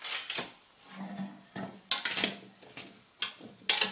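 Plastic spatula scraping and knocking against an air fryer basket as chunks of potato are turned over, a string of short scrapes and clacks that come thicker in the second half.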